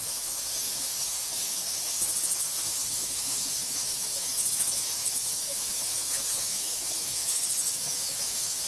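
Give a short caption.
A swarm of bats in flight: a steady high-pitched hiss.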